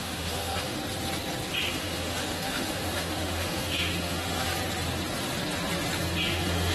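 Water from a garden hose trickling and splashing among potted plants on wet tiles. Four short high-pitched blips sound over it, about two seconds apart.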